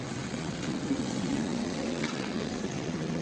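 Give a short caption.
Tatra T4D tram running on street track.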